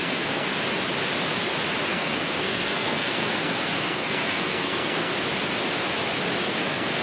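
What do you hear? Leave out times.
Waterfall cascading down sloping rock slabs into a pool: a steady, unbroken rush of water.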